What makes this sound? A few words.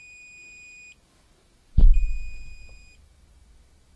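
buzzer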